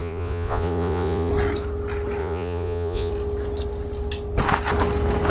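Brompton folding bicycle being folded by hand: light clicks and rattles from the frame, hinges and cables, then a louder clatter of metal knocks about four and a half seconds in as the handlebar stem is folded down.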